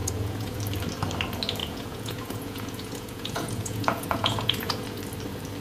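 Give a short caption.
Breaded chicken-vegetable nuggets shallow-frying in a pan of oil: a faint sizzle with scattered crackles and pops.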